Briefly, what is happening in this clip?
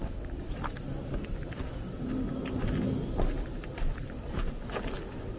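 Insects trilling steadily at a high pitch, under footsteps crunching over leaf litter and brush with occasional sharp snaps.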